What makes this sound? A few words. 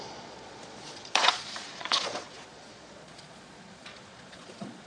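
desk objects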